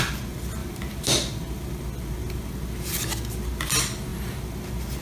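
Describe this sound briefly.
Yu-Gi-Oh! trading cards flipped through one at a time by hand, each card slid off the stack with a short crisp snap.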